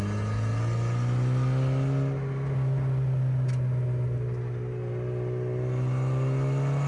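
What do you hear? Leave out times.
Turbocharged car engine heard from inside the cabin, pulling through the gears.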